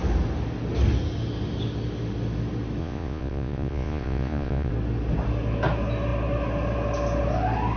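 Sliding passenger doors of a Yokohama Municipal Subway 3000S car closing, ending in a thud about half a second in. Near the end the train starts off: its Mitsubishi IGBT-VVVF inverter whine holds one pitch, then climbs steeply as the train accelerates, over a steady hum of the car's equipment.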